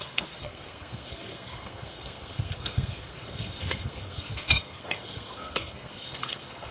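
Metal spoons and forks scraping and clinking against plates while food is scooped, scattered light clicks with the sharpest about four and a half seconds in.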